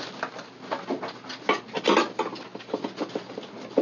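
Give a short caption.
Irregular scratching, rustling and clicks of stiff electrical wires being bent and worked by hand inside a metal breaker panel, with a few louder knocks scattered through.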